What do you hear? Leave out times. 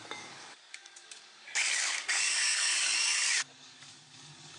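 Electric hand mixer running with a steady whine, beating cooled custard in a stainless steel pot for the tiramisu cream.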